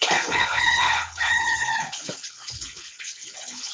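A rooster crowing once, about a second and a half long, ending on a falling note.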